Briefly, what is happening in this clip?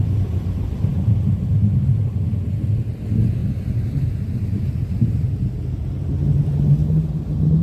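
River boat's outboard motor running steadily at speed, with wind buffeting the microphone and water rushing past the hull.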